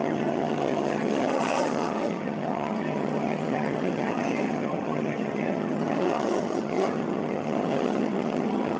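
NASCAR stock car's V8 engine revving through a tyre-smoking burnout, mixed with a crowd cheering and yelling.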